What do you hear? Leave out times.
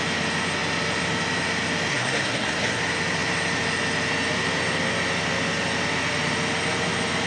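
Heavy diesel engines of Manitowoc crawler cranes running steadily during a heavy lift, a constant hum with a steady whine over it.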